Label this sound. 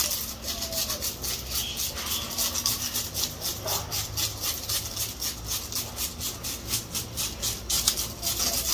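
sieve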